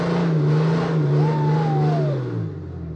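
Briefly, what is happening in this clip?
2008 Dodge Ram's 6.7-litre Cummins inline-six turbo-diesel held at high revs during a burnout, rear tyres spinning.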